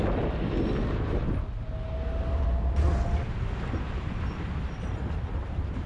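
Safari jeep engine running, a steady low rumble, with wind buffeting the microphone.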